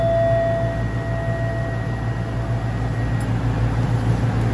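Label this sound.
singing bowl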